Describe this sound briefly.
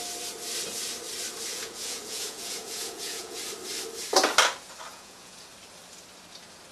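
Steel ladle stirring and scraping vegetables around a hot wok in quick repeated strokes, with food sizzling over a gas flame.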